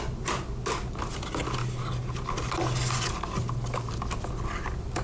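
Paper rustling with scattered light taps and clicks as a paper instruction booklet is handled and opened by hand, over a faint steady low hum.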